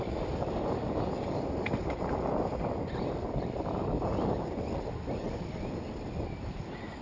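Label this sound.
wind noise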